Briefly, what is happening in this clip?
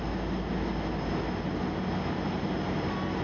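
A train running at the station.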